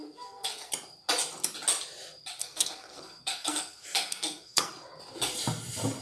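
Close-up eating sounds from chicken wings being eaten by hand: irregular wet clicks of lips smacking and chewing, with a few sharper snaps.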